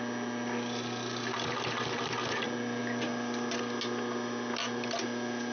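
Sewing machine stitching a short run of a few stitches about one and a half seconds in, then a handful of separate clicks, over a steady hum. These are tacking stitches across the end of a zipper on terry towelling.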